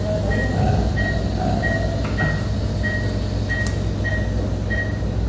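Patient monitor beeping with each heartbeat, about three short even beeps every two seconds, over a steady background hum of equipment. A single sharp click about three and a half seconds in.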